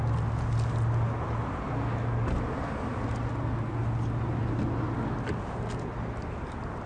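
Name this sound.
car engine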